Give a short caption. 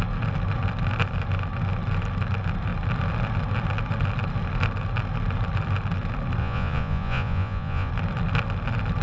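Steady wind rumble on the microphone with tyre and road noise from a bicycle being ridden, and scattered small knocks and rattles throughout.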